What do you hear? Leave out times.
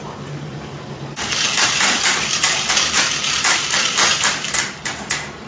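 Steel lifting chain clinking and rattling.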